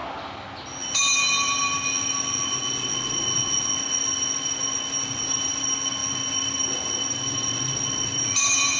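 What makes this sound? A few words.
altar bell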